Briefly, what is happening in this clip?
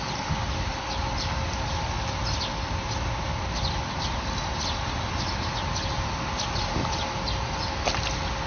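Harbour-side ambience: a low rumble under a steady mechanical hum, with scattered faint high ticks.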